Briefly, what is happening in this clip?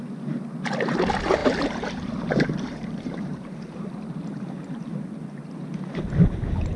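Shallow bay water sloshing and splashing right at the microphone.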